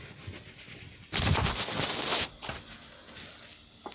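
A sudden loud clatter and rustle about a second in, lasting about a second, from hand work with a tool on a mountain bike's crank and bottom bracket; a single light click near the end.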